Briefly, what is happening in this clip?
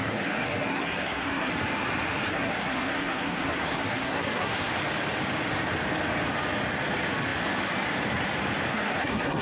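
Kobelco long-arm excavator's diesel engine running steadily as the machine digs and swings.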